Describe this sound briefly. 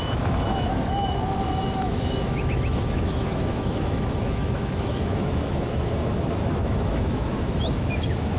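Wild birds chirping and calling: scattered short high chirps and a few brief whistled notes over a steady low rumble of background noise.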